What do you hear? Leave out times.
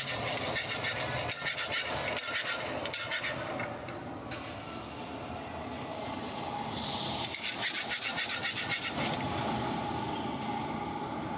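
Stir-frying over a high-flame gas burner: a steady rush of burner flame and frying under a metal ladle that repeatedly scrapes and clanks against the steel pan.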